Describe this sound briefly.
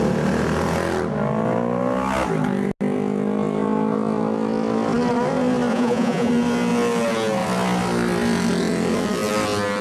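Classic racing motorcycles running hard past through a corner, several engines at high revs with their pitch rising and falling as they come through.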